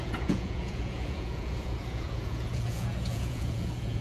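Vehicle engine idling with a steady low hum, under faint background voices.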